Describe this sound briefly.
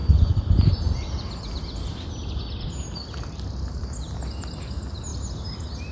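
Sneakers stepping in a muddy puddle.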